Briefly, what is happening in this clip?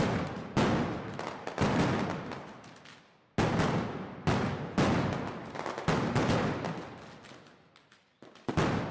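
Mascletà: strings of masclets (loud ground firecrackers) exploding in rapid, rhythmic volleys of bangs. The bangs come in waves that build and fade, with a few short lulls between them.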